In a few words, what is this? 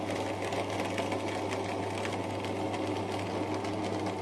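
meat grinder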